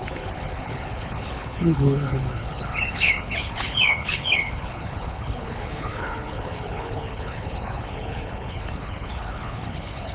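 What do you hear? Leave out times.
Steady high-pitched insect chorus in trees and grass, with occasional short bird chirps. A few sharp clicks.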